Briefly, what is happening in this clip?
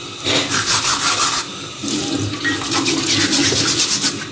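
Toothbrush bristles scrubbing rapidly back and forth over a plastic dishwasher filter and its mesh, scouring off built-up limescale and food residue, with short pauses. Tap water runs over the filter into the sink through much of it.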